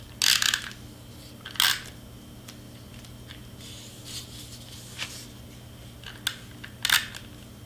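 Tombow double-sided tape runner drawn along a craft-foam shape in short strokes, each a brief rasp, at irregular intervals with pauses between.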